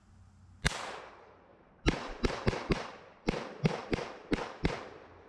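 Ten shots from a Glock 44 .22 LR pistol: one shot, then about a second later nine more in quick, uneven succession, each with a short echo tail. The whole 10-round magazine fires with the pistol cycling every round without a jam on higher-velocity ammunition.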